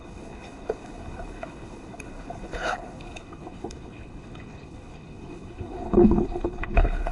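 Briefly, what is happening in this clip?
Underwater sound picked up by a camera mounted on a speargun.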